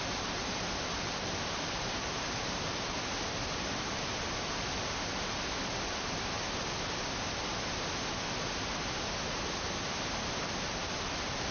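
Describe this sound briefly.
Television static: a steady, even hiss that is strongest in the treble and never changes, the sound of an untuned analog TV.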